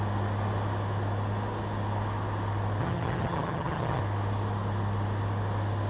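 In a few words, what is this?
construction machinery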